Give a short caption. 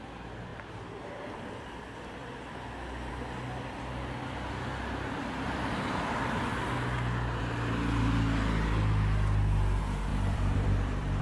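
Street traffic at night.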